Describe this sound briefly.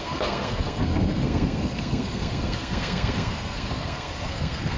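Storm wind blowing in gusts, buffeting the phone's microphone and rushing through the conifers.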